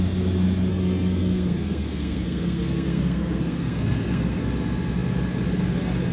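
Twin inboard diesel engines of a motor cruiser running at speed, a steady drone with water and hull noise, heard from inside the cabin. About one and a half seconds in, the engine note shifts and gets slightly quieter.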